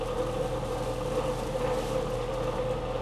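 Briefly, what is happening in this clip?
Electric forge blower running steadily, a constant hum with a steady mid-pitched whine, on its first test run after being wired to its switch.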